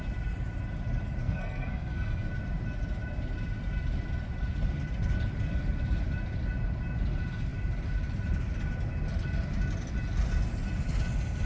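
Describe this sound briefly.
Empty coal cars of a slow-moving freight train rolling past, a steady low rumble of wheels on rail.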